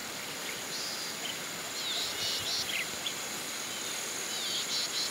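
Insects buzzing steadily at a high pitch over a faint outdoor hiss. A bird gives short chirping calls about two seconds in and again near five seconds.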